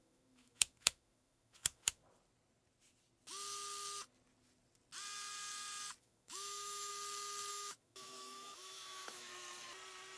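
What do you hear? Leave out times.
Electric precision screwdriver: a few sharp clicks as its collar is turned.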